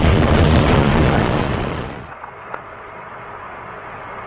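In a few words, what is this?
rocket engine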